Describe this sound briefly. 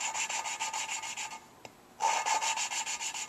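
A valve being hand-lapped into its seat in a Suzuki G16A 1.6 L 16-valve cylinder head with coarse grinding compound and a suction-cup lapping stick, giving a rapid back-and-forth grinding, scratching sound.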